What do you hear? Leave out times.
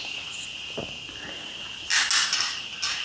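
Leather wallet being handled and opened.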